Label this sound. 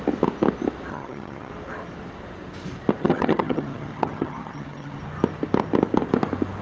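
fireworks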